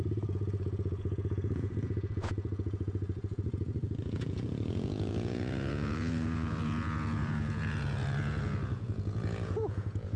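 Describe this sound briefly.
Kawasaki KLX110R pit bike's small four-stroke single-cylinder engine with a Big Gun EVO full exhaust, ridden hard on a dirt trail, its note rising and falling over and over with the throttle.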